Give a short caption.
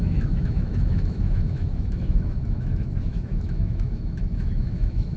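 Cabin noise of an Airbus A330-323 airliner on its landing rollout with the ground spoilers up: a loud low rumble of engines and wheels on the runway that steadily dies away as the plane slows.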